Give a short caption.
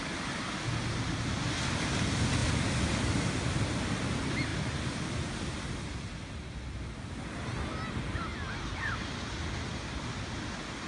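Ocean surf breaking and washing up a sandy beach.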